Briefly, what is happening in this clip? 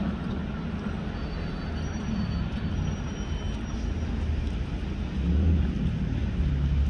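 Alstom Citadis tram running past on rails with a steady low rumble.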